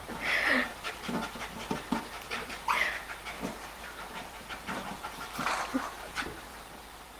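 A corgi panting as it plays, with a few louder breaths about a half, two and a half and five and a half seconds in and faint clicks and knocks between them.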